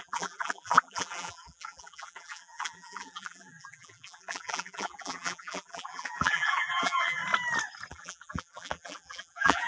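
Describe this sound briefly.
A rooster crows several times.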